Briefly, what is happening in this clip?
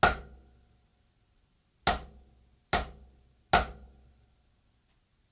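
Drumsticks striking a drum practice pad in a repeating pattern of two full strokes and a down stroke.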